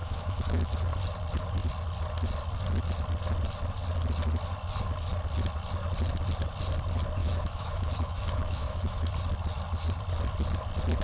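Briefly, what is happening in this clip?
Mountain bike ridden at speed, heard on the rider's camera: heavy wind rumble on the microphone with constant rattling and knocking from the bike over rough ground.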